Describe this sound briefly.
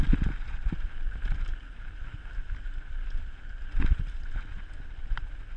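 Mountain bike riding fast down a dirt singletrack: steady wind rush on the microphone over the rattle and rumble of tyres and frame on rough ground.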